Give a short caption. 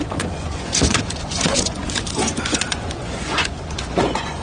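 Irregular clicks and knocks of things being handled.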